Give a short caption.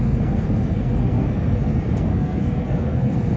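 Airliner cabin noise in flight on approach: a steady low rumble of the engines and the air rushing past the fuselage, with a faint steady hum.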